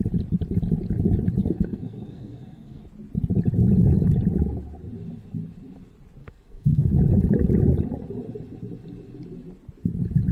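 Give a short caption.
A scuba diver's exhaled bubbles, heard underwater.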